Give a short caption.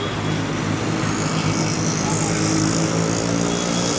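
Engine of the moving vehicle carrying the camera, running steadily under road and wind noise.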